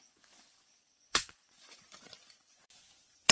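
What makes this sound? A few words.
hand tool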